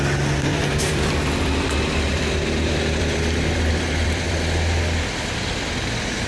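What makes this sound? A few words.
vehicle engine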